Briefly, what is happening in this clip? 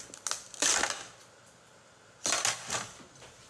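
Metal spoon and pick clicking and scraping against the hard shell of a large cooked crab in short irregular runs.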